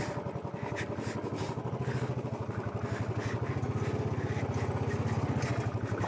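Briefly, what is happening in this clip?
Royal Enfield 350 single-cylinder motorcycle engine running steadily at low revs, its separate firing pulses clearly heard.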